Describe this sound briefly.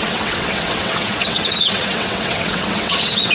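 Many short, scattered bird chirps over a steady wash of running water.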